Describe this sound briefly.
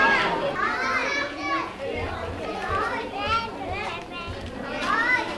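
A crowd of young children's voices chattering and calling out over one another, a continuous overlapping babble.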